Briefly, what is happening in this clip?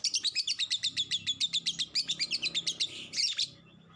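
Lovebird ngekek.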